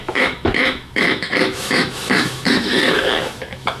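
A man laughing hard in short, breathy bursts, about three a second, growing fainter toward the end.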